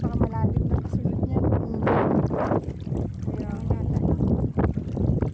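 Wind buffeting the microphone and water sloshing around legs wading through shallow sea water, with a louder splash about two seconds in.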